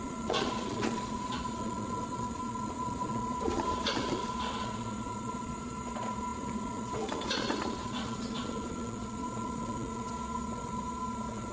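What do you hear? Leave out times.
Mark 1848 hydraulic surface grinder running with its table traversing: a steady machine hum made of several constant tones.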